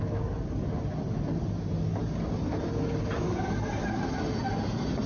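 BR Standard Class 9F steam locomotive 92134 rolling slowly past tender first, a steady low rumble of its wheels on the rails with a few light knocks.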